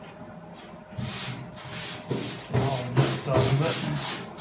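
Plastic spreader scraping freshly mixed body filler across a steel car fender: a quick run of short strokes, about two a second, starting about a second in, as a skim coat is laid over the repaired panel.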